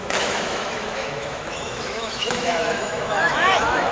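Table tennis ball clicking off the paddles and the table during a doubles rally, a few sharp hits. Voices call out near the end as the point finishes.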